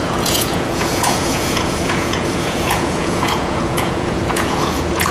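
A person quietly chewing a mouthful of pan-fried slime mold with a lightly crunchy toasted outside: faint, scattered mouth clicks, roughly one or two a second, over quiet room tone.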